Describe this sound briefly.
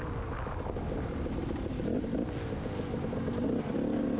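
KTM 300 XC-W Six Days single-cylinder two-stroke engine heard close up from the bike, revving up and down continually as the throttle is worked.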